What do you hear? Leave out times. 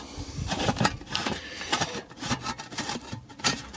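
Irregular scraping, rubbing and light clicking of a spanner and loosened metal parts being worked on a 1930s Ransomes Atlas Mk1 lawnmower, as a freed nut is wound off and a cover comes away from the chain.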